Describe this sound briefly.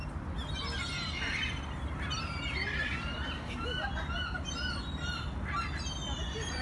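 A flock of gulls calling.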